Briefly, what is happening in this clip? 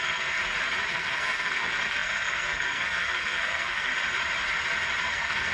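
Milling machine running, its spiral-fluted end mill taking a steady, continuous cut along the steady rest's base as the table feeds slowly. The cut is quiet, an even whirring hiss with no chatter or change in pitch.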